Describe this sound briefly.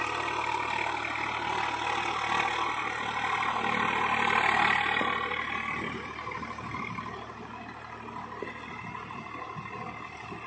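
Swaraj 744 FE tractor's diesel engine running steadily under load while its rotavator churns through wet paddy mud.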